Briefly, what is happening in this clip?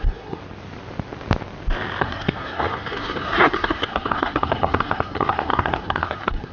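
Horse galloping off.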